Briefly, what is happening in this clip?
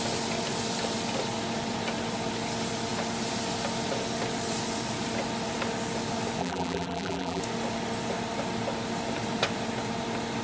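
Butter and garlic cloves sizzling in a nonstick grill pan while a wooden spatula stirs them.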